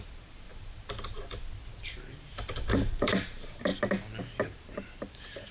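Steering-damper mounting bracket and its bolts being handled and fitted onto a motorcycle's top triple clamp: light clicks and taps of small metal parts, louder handling noise about two and a half seconds in, then several sharp clicks.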